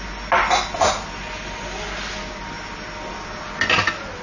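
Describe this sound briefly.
Metal teaspoon and small metal bowl clinking against kitchenware.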